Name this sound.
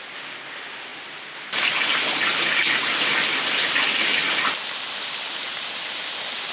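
rain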